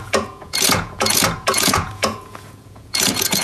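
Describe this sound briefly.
Industrial sewing machine stitching a zipper onto leather. It goes in several short bursts.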